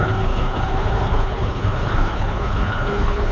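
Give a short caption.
Spec Miata race car's four-cylinder engine heard from inside the cockpit, running under power with its pitch slowly climbing, over a steady rumble of road and wind noise.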